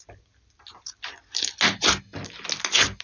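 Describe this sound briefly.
Hands kneading, folding and pressing glossy slime with clay mixed in: sticky crackling and popping clicks as air pockets burst. They come in three spells separated by short silent pauses.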